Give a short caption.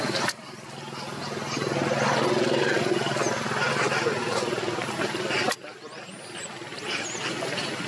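Macaque monkeys calling and screaming, with a baby monkey's high cries among them, over a steady low rumble. The sound cuts off abruptly and restarts several times.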